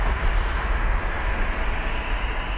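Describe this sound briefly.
Car driving on a city street.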